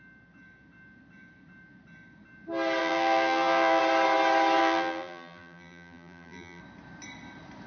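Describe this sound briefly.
Air horn of an approaching BNSF diesel freight locomotive.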